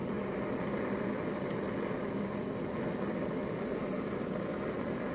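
Modified Warpfive Stirling engine generator running steadily on a propane burner, its shaft-driven radiator fan and water pump turning with it: an even, unbroken running noise with no distinct beat.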